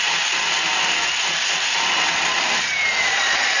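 Valve seat grinder running a 30-degree stone on a pilot, lightly grinding the top of a valve seat: a steady hissing whir with a faint whine that sinks slightly in pitch, stopping just before the end. It is a light top cut to move the valve's seat contact line, which sat too far down the edge.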